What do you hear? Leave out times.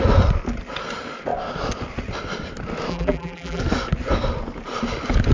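Enduro mountain bike riding fast down a dirt forest trail: tyres scrabbling over dirt, roots and rocks, with the chain and frame rattling and irregular thumps as the bike hits bumps.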